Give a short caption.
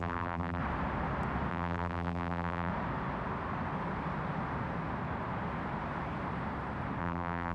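Steady urban road traffic noise, an even, unbroken rush of passing vehicles.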